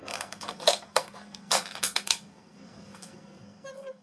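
Thin plastic lid being pried off a clear takeaway tub: a quick run of sharp crackles and snaps over the first two and a half seconds, then quieter handling.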